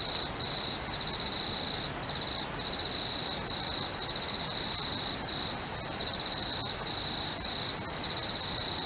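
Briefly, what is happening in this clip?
Night insects trilling in one continuous high-pitched chorus, broken by a few brief gaps.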